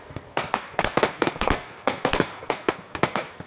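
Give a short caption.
Fireworks.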